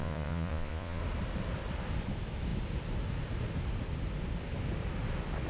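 Gulf of Mexico surf washing onto the beach, with wind buffeting the microphone in a steady, heavy low rumble.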